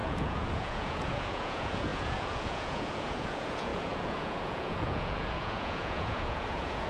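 Ocean surf washing on a beach, a steady rushing noise, with wind buffeting the microphone.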